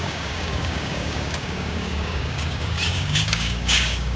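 Road traffic noise: motor vehicle engines running close by. One engine rises a little in pitch about three seconds in, with short bursts of hiss at the same time.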